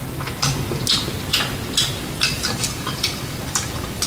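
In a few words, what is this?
eating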